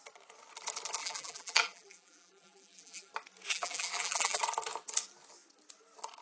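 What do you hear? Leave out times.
Plastic washing-machine drain pump parts being handled and reassembled: clicks, knocks and rattles of the parts and tools on a wooden bench.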